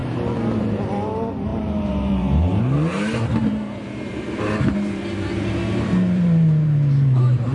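Ford Focus ST's turbocharged four-cylinder engine being revved in blips, its pitch climbing sharply and falling back several times, with two short sharp noises about 2.5 and 4.5 seconds in.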